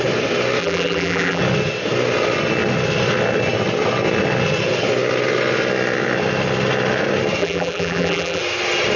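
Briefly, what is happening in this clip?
Electric hand mixer running steadily, its beaters whisking butter and icing sugar into buttercream while the mixture is still crumbly, like fine breadcrumbs.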